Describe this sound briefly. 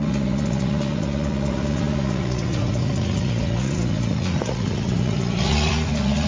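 Suzuki Samurai off-roader's swapped-in Suzuki Swift engine revving hard under load as it drives out of water and up a muddy bank, its pitch rising and dipping with the throttle.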